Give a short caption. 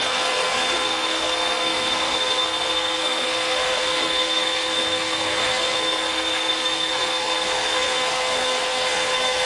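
Homemade CNC router's spindle running with a steady high whine as its bit mills a 25 mm beech board.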